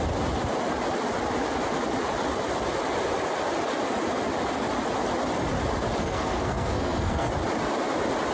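River water rushing over rocks and through shallow riffles: a steady, even wash of water noise.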